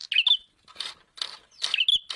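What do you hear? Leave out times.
Caged prenjak merah, a rufous-headed tailorbird, calling agitatedly in its fighting mode: rapid series of sharp, high chip notes repeated in bursts with short pauses between them.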